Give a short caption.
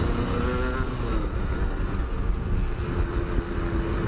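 Motorcycle engine running under way.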